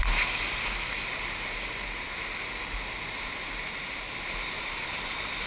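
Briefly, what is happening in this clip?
River rapids rushing past an inflatable raft as it runs whitewater.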